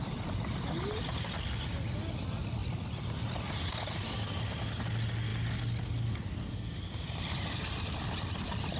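Toy RC monster truck's small electric motor whirring in spurts, its tyres running over dry grass and pavement, with a sharp knock about three and a half seconds in.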